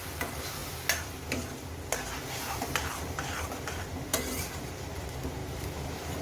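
Tomato purée and onion masala sizzling in hot oil in a stainless-steel pan while a metal spoon stirs it, scraping and clinking against the pan several times in the first half and more evenly after.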